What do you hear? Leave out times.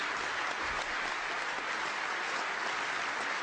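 Audience applauding steadily.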